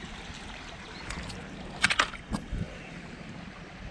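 Steady rush of shallow creek water, with a quick burst of sharp splashes and knocks about halfway through as a small bass is grabbed by hand in the water.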